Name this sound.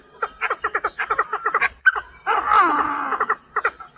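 francolin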